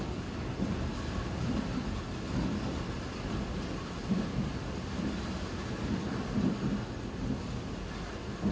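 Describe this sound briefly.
Mugunghwa-ho passenger train running, heard inside the carriage.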